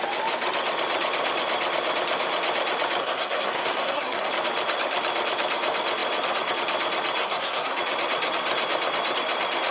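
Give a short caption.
Domestic sewing machine stitching through a quilt block: a couple of clicks.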